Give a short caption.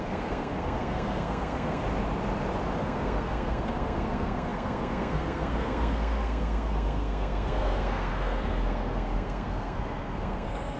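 City street traffic: cars and other vehicles running and passing close by, heard from a moving bicycle.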